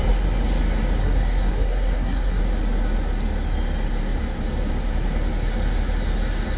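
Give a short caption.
Steady road and engine noise of a car driving on the autobahn.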